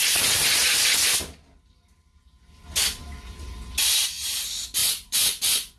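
Compressed-air blow gun blowing out a 4L60-E transmission oil pump: one long blast of about a second and a half, then a pause and several short blasts.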